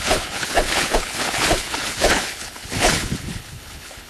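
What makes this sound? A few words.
impacts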